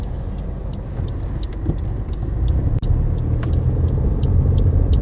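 Low road and engine rumble inside the cabin of a 10th-generation Honda Civic sedan on the move, growing louder about halfway through, with faint light ticks over it.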